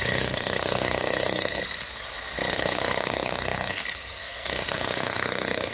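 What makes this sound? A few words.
demolition hammer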